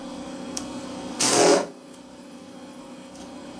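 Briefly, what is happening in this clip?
Air chisel (pneumatic hammer) running in two bursts.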